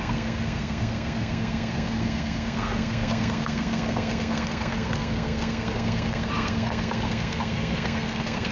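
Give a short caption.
A steady low hum and rumble, like a motor running.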